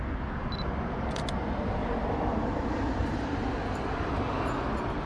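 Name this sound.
traffic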